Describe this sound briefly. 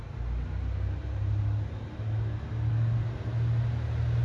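ET122 diesel railcar running past on the station track, its diesel engine droning low.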